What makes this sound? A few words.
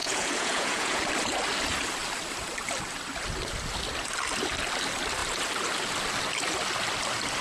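ocean waves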